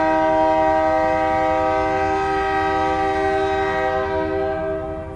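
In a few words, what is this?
train horn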